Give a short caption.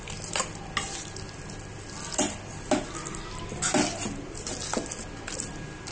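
A metal spoon stirring mutton pieces through a thick masala-and-yogurt marinade in a steel bowl.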